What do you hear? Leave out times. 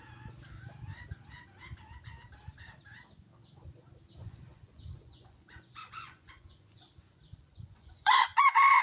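Red junglefowl roosters kept as decoy cocks.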